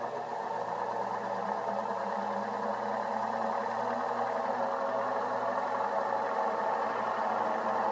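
800B benchtop centrifuge's brushed electric motor running after being switched on, a steady whir that grows gradually louder as it spins up. It runs again now that its switch wires and carbon brush have been replaced.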